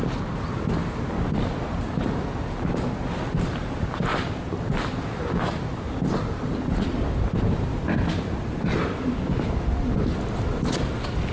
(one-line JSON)
{"title": "velbert, langenberg, hauptstrasse, gang durch altstadt", "description": "gang durch die altstadt von langenberg, mittags, kofsteinpflaster, enge gassen\nstarker an- und abstieg, zu beginn konversation über stadtgeschichte\nsoundmap nrw: social ambiences/ listen to the people - in & outdoor nearfield recordings", "latitude": "51.35", "longitude": "7.12", "altitude": "124", "timezone": "GMT+1"}